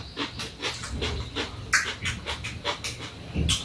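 Eating sounds at close range: an irregular run of soft clicks and smacks from chewing and spoons, several a second.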